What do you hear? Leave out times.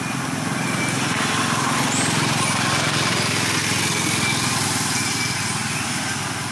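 A motor vehicle passing by.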